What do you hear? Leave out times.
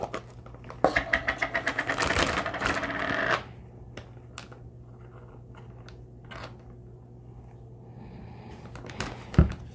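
Zip-top plastic bag crinkling and rustling as hands handle it, pouring sauce in and working it around raw quail.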